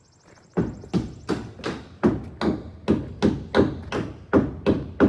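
Brisk footsteps on wooden planks and plywood concrete wall forms: a knock about three times a second, starting about half a second in.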